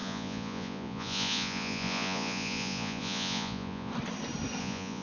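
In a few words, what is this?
cinnamon sticks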